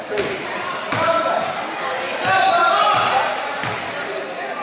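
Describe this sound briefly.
A basketball bouncing on a hardwood gym floor amid indistinct crowd and player voices, all echoing in a large hall.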